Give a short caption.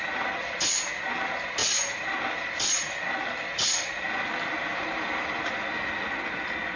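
Automatic saw-blade sharpening machine running.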